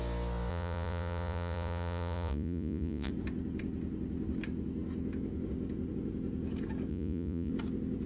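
A vehicle engine running steadily. After a sudden change about two and a half seconds in, it becomes a rougher, uneven engine rumble with a few scattered clicks.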